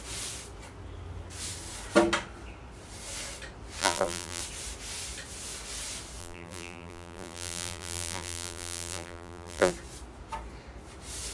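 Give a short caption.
Cleaning cloth rubbed along ceiling fan blades in repeated wiping strokes, with a few sharp knocks in between.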